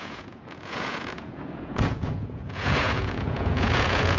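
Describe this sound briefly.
Aerial firework shells bursting.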